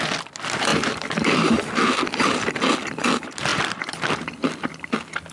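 Crunchy chicken-drumstick snack chewed close to the microphone, a rapid run of crunches, mixed with the crinkle of its plastic snack bag being handled.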